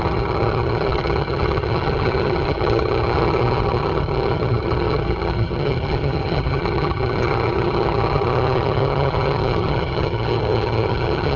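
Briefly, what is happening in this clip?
Yamaha motorcycle engine running under way, its pitch easing off and picking up again a few times, over a heavy low rumble of wind on the bike-mounted camera's microphone.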